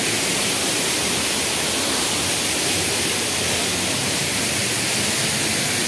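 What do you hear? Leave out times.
Arvalem waterfall, a 50 m drop into a pool, rushing as one steady, unbroken wash of water noise.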